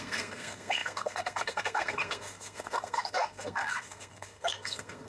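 A cloth rubbing and squeaking on a small round gauge glass as it is wiped clean with methylated spirits, in quick short strokes. There is a click at the very start.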